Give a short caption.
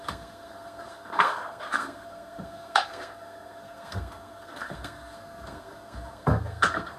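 Irregular knocks and clatters of wooden tools and boards being handled and set down on a wooden workbench.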